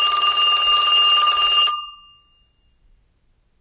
Phone Ringing #4
phone, ring, noise, ringing